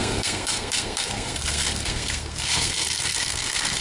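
Ice cubes shaken out of a plastic bag into an opened green coconut: the bag crinkling and the cubes clicking and clattering in quick irregular bursts. A low steady hum sits underneath from about one and a half seconds in.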